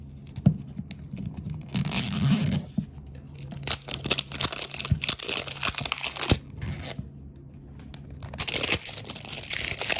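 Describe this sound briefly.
Plastic film wrapping and a paper seal being torn and peeled off a small toy capsule ball, close up, crinkling in three main bursts with short pauses and a few light clicks between.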